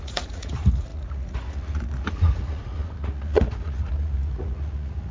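Scuffs and knocks of people clambering over rock in a cave, a few sharper knocks among them, over a steady low rumble.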